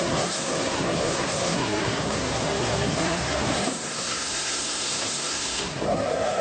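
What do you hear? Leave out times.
Toilet paper rewinder and band saw line running with a steady mechanical hum.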